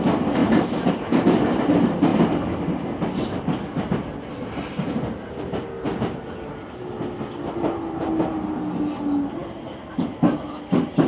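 Inside a JR East E231-800 series commuter train slowing into a station: running rumble with wheels clacking over rail joints. A faint motor whine falls in pitch as the train brakes, and a few sharp knocks come near the end.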